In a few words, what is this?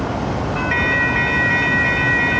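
crossing bell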